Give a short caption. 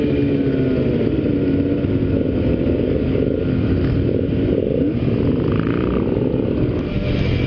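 Motorcycle engine running under way, heard from the rider's seat.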